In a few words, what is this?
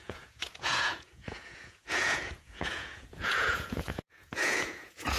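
breathing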